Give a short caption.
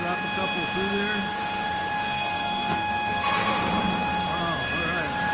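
Urschel Model E Translicer slicer running at speed, its cutting head and feed belts giving a steady whine.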